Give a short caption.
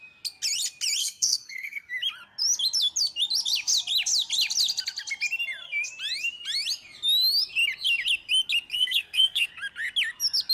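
Oriental magpie-robin singing: a fast, varied string of clear whistles, rising sweeps and chattering notes in dense phrases with short breaks.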